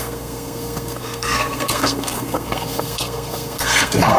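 Close-miked chewing of steamed red snow crab claw meat, with small wet mouth clicks. A short, much louder low sound a little after four seconds in, a thump or a hum.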